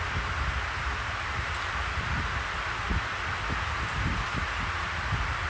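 Steady hiss with a low rumble and scattered faint soft bumps: background room noise picked up by a clip-on lapel microphone.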